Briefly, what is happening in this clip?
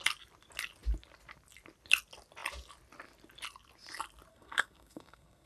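Close-up eating sounds: wet chewing, lip smacks and crunching of rice and fried fish eaten by hand, in a quick uneven patter of small clicks.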